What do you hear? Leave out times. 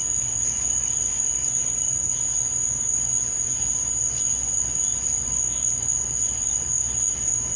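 A night chorus of insects: a continuous high-pitched trill that holds steady, with no thunder.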